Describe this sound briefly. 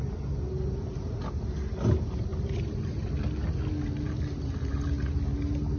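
A boat's motor idling with a low, steady hum that shifts slightly in pitch now and then, over a constant low rumble. A few sharp clicks and knocks cut through.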